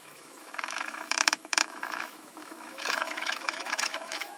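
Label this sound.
pastel on paper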